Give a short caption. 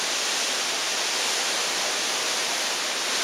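Steady, even rushing hiss with no pitch, strongest in the upper range and with little deep rumble, keeping the same level throughout.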